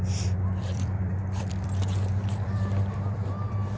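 A steady low hum under faint, distant shouts of players on the field.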